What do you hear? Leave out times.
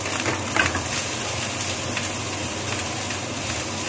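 Cooked rice sizzling and frying in a hot pan as it is stirred and turned with a utensil.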